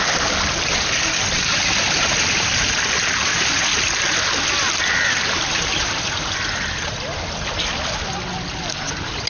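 Splashing of a swimmer doing front crawl in a swimming pool, arms and kicks churning the water surface in a steady wash that eases near the end. A short sharp click comes just before the end.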